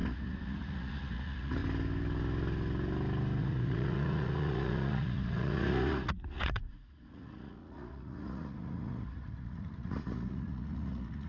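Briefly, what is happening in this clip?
ATV engine running under load, its pitch rising and falling as it is revved and eased off.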